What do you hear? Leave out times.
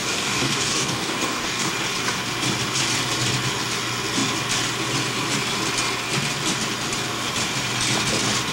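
Toy train running on a plastic track: a steady faint whir with light scattered clicking from the wheels and track.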